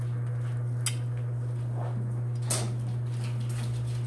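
Steady electric hum of a Pegasus industrial overlock machine's motor running idle, not stitching. Two sharp light clicks, about a second in and just under three seconds in, come from hands handling the machine and fabric at the presser foot.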